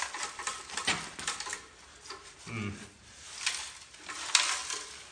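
Loose debris rattling and sliding inside a removed Porsche 996 sports exhaust silencer as it is tipped up and down. It is a sign that the silencer's internals have broken up and that it is worn out.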